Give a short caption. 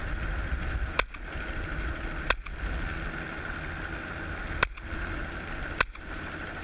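Bell Ranger helicopter's turbine and rotor running steadily through an open door.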